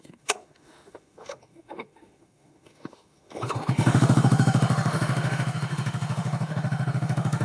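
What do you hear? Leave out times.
Motorcycle with a chrome KOZI aftermarket exhaust, started after a few light clicks and knocks.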